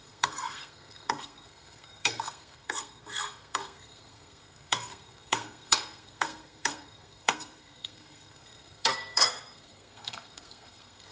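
A utensil scraping and tapping against a stainless steel skillet as soft scrambled eggs are stirred and turned, in about fifteen irregular strokes, the loudest near the end.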